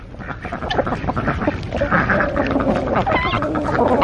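Chickens and ducks crowding in to feed on bananas: many sharp pecking taps with soft clucking and quacking, and a loud honking call near the end.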